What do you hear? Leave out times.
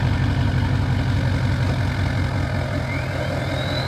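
Nissan Titan XD's 5.0-litre Cummins V8 turbodiesel idling steadily through a 4-inch exhaust with the emissions equipment removed, heard at the tailpipe as an even, low pulsing rumble.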